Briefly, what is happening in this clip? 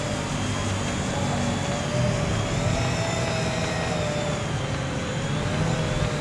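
WLtoys V686G quadcopter's brushed motors and propellers buzzing in flight, the pitch wandering up and down as the throttle changes, over a steady low rumble.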